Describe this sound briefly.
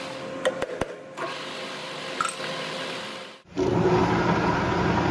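A metal lathe turning the weld-built-up worn end of a starter motor armature shaft: the cutting tool scrapes and cuts steel over the running lathe. The sound changes abruptly several times.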